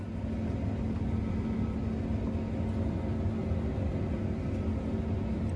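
New Holland combine harvester running steadily under load while harvesting wheat, heard from inside its cab: an even, low machine drone with a steady hum. It fades in at the start and cuts off at the end.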